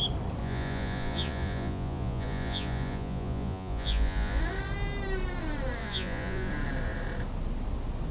berlin: dorotheenstädtischer friedhof - the city, the country & me: dorotheenstadt cemetery, squeaking flagstaff
squeaking flagstaff from a nearby hotel, birds, traffic noise of hannoversche straße
the city, the country & me: april 10, 2011
Berlin, Germany, April 2011